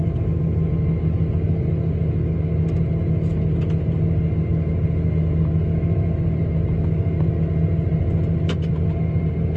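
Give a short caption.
Farm harvest machine's engine and grain unloading auger running at a steady drone while wheat pours into a grain trailer. The low hum holds even throughout, with a few steady whining tones above it.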